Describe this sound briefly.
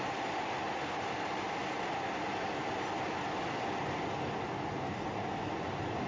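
Italo AGV high-speed electric train running along the platform: a loud, steady rushing noise with a mid-pitched hum.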